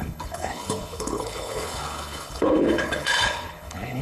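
Kitchen clatter of metal bowls and utensils being handled on a countertop, with two sharp ringing clanks about two and a half and three seconds in.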